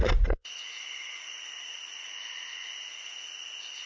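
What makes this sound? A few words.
insects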